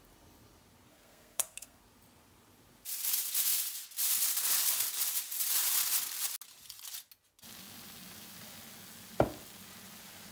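Aluminium foil crinkling as it is handled and pressed over a glass baking dish, for about four seconds. A light click comes before it, and a single sharp knock comes near the end.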